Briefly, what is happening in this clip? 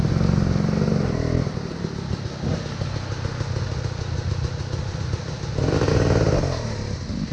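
Motorbike engine revving up and dropping back several times.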